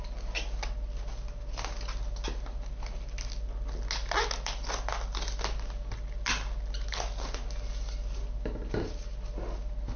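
Plastic cling film crinkling as it is stretched over a plastic tub and pressed down by hand, in irregular crackles, with one sharper crackle about two-thirds of the way through.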